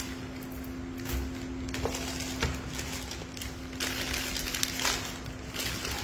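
Paper wrapper of a KFC Twister wrap rustling in several spells as it is peeled open by hand, over a steady low hum.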